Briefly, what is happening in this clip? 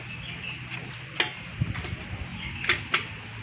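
Scattered metallic clinks and ticks of hand tools working on a Honda CRF150 motorcycle engine.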